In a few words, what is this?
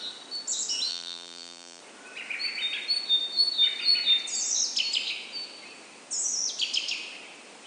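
bird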